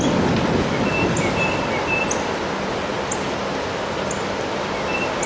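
Strong gusty wind rushing through bare trees, loudest in a gust at the start and then easing to a steady rush. A few short, high bird chirps come in around the middle and again near the end.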